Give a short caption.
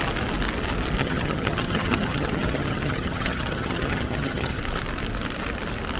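Rain pattering on an umbrella and a wet street, mixed with the low rumble of road traffic.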